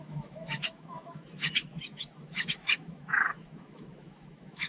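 American robin nestlings begging: short, high calls in quick clusters of two or three, repeated about once a second.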